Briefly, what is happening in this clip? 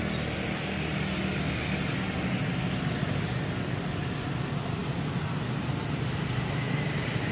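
Steady low engine hum of motor traffic.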